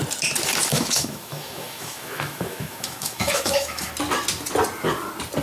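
English Springer Spaniel puppy playing with and chewing a soft toy on the floor: faint scuffles and scattered light taps, with small puppy noises.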